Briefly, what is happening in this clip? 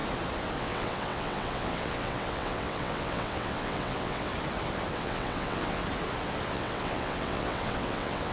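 Waterfall on a mountain creek in flood, swollen by days of heavy rain: a steady, loud roaring of falling water with no let-up.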